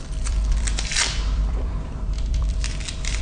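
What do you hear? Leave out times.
Raw onion layers being pulled apart and peeled by hand, in scattered crisp snaps, tearing and crunching sounds.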